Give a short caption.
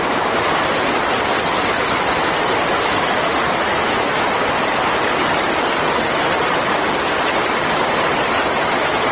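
A thin stream of cold 95% ethanol trickling steadily into a beaker of strawberry extract, an even, unbroken splashing trickle. It is being poured to precipitate the DNA.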